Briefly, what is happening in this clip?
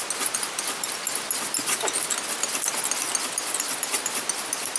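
A fly-tying bobbin holder winding tying thread round a copper tube in the vise: a continuous run of light, irregular clicks and ticks as the thread base is built up.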